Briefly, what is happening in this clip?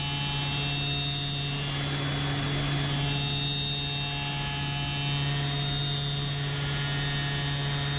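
CNC machining centre's spindle driving a 3/4-inch ball-nose end mill as it finish-cuts the inside wall of a brass drum shell. The sound is a steady machining hum and whine over a hiss.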